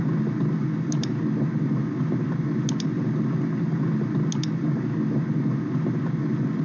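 Simulated water pouring into a tank through an open fill valve, a steady rushing noise that fades out near the end as the fill valve closes. Three mouse clicks, about a second and a half apart.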